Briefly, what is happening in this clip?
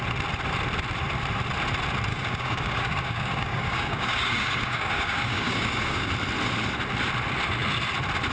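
Freefall wind rushing steadily and loudly over a skydiver's camera microphone.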